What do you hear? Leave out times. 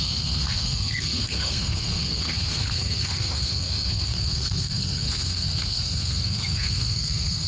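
Steady high-pitched drone of insects, over a low rumble, with scattered faint clicks and a few brief faint squeaks.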